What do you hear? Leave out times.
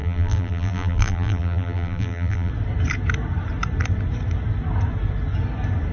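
Light, sharp clicks and taps, about a dozen scattered irregularly, as the steel case and caseback of a wristwatch are handled by hand, over a steady low background rumble.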